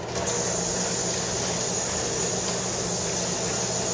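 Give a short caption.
A kitchen knife chops leafy greens on the counter with scattered sharp clicks.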